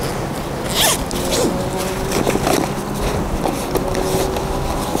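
Backpack zipper pulled open with a quick faint rasp about a second in, followed by a few soft clicks and rustles as the compartment is handled.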